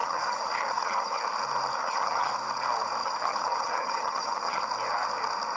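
Radio static: a steady rushing noise, strongest in the middle of the range, covers the broadcast, with a voice faintly heard beneath it.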